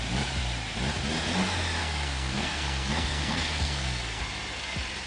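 Jeep Wrangler JL gasoline engine running through an aftermarket Magnaflow dual exhaust: a steady, low exhaust note that grows a little quieter near the end.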